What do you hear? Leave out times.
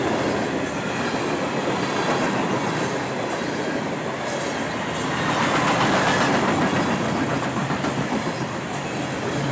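Freight cars of a CSX train rolling past close by.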